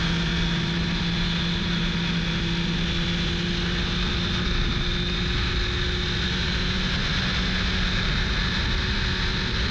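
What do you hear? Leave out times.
1998 Suzuki GSX-R600 SRAD's inline-four engine running at steady revs while riding, over a constant rush of wind.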